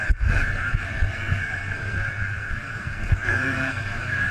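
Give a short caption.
Motocross bike engine recorded from the rider's helmet, revving up in rising sweeps and dropping back again and again as it shifts through the gears and throttles on and off, over a steady rush of noise.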